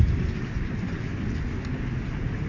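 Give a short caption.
Rain on a city street, a steady hiss, with low wind buffeting on the microphone.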